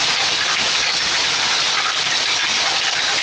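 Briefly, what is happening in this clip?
Torrential rain pouring down steadily, with many sharp drop splashes scattered throughout, and water running down a rain gutter.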